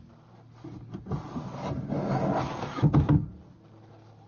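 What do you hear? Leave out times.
Japanese pull-type block plane (kanna) shaving a wooden board.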